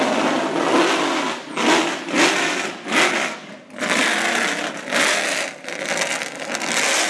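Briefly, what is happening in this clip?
Engine of a heavily modified Nissan Silvia drift car running loud as the car pulls away, the pitch shifting as it moves.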